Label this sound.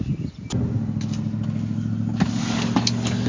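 power window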